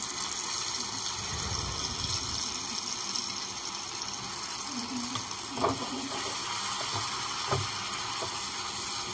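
Ginger-garlic paste sizzling steadily as it fries in hot oil in a pan, with a few short knocks past the middle and near the end.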